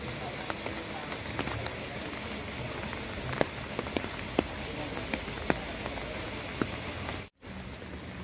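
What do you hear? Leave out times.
Heavy rain falling on floodwater and leaves.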